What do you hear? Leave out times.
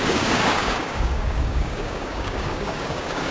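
Sea waves breaking and washing up the beach.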